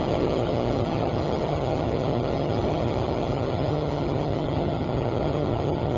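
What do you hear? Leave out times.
Rough sea surging and washing against a rocky shore: a steady rushing wash.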